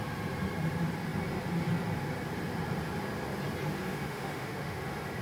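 Ganz-MÁVAG M1 metro car running between stations, heard from inside: a steady low rumble of wheels on the track with a faint high whine.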